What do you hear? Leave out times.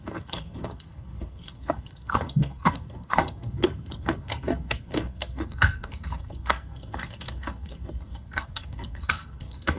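Biting and chewing of wet chalk and clay paste close to the microphone: a rapid, continuous run of short wet mouth clicks and squishes.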